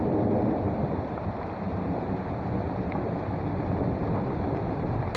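Steady rain falling in woodland, a dense even wash of noise. Just before the end a quick run of sharp clicks starts.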